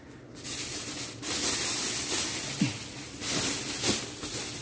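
Loose plastic protective sheeting rustling and crinkling close to the microphone, in a few uneven bouts.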